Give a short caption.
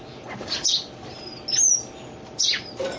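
Bird chirping.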